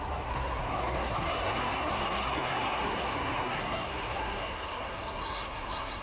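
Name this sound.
train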